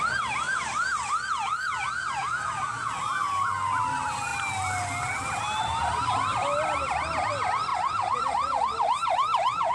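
Several vehicle sirens sounding together from a passing escort of police motorcycles and an ambulance. A fast yelp warbles rapidly up and down throughout, and a slower wail sweeps down and then back up around the middle. A low engine rumble runs underneath.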